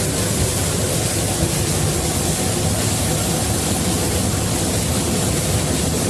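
Steady rush of wind and running noise in the open cab of the steam locomotive Ward Kimball moving at speed, with a low rumble underneath.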